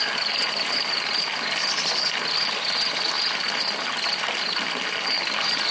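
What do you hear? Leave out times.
Steady insect chirping, a fast even pulse high in pitch, over a faint wash of outdoor background noise, with a few faint clicks.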